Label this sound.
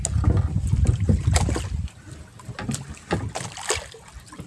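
boat at sea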